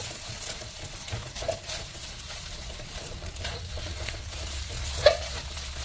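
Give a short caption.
Egg sizzling in hot oil in a wok as it is stirred and broken up with a spatula, the spatula scraping over the pan.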